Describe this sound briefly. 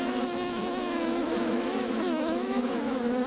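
Many honeybees buzzing at close range on a honeycomb frame lifted out of an open hive: a loud, steady hum of many overlapping tones that waver in pitch.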